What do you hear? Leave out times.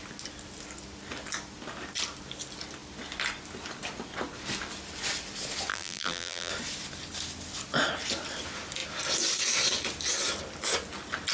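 Close-up eating of sauce-covered Korean fried chicken: meat pulled from the bone by hand and chewed, with many short mouth clicks.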